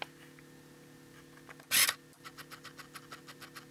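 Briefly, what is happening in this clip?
A steady low hum runs under scattered sharp clicks and taps.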